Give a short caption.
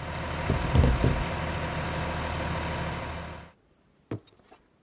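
Small plastic toy vehicles and their cardboard packaging being handled and set down: scattered clicks, knocks and rattles.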